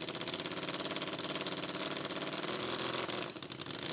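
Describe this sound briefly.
Miniature V4 model engine running under its own power on its first run, steadily.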